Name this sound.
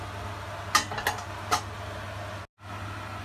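frying meat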